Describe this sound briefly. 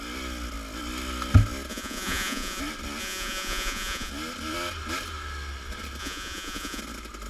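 Dirt bike engine under way, its pitch rising and falling as the throttle opens and closes, over a heavy low rumble.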